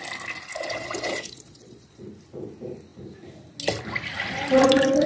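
Water poured from a glass into a pressure cooker onto soaked lentils and rice, in two pours with a short pause between, the second louder.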